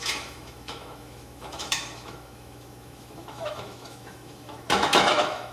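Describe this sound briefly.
Steel Z-axis linear rod being worked down through linear bearings into its holder on an aluminium extrusion frame: irregular light metallic clicks and clinks.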